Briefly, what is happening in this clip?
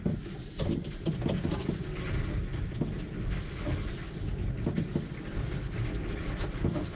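A small laminating roller worked over epoxy-wetted fibreglass mat on a boat's interior panel: a continuous low rumble with irregular knocks as the mat is consolidated.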